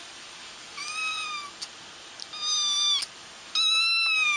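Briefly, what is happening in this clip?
Young kittens crying.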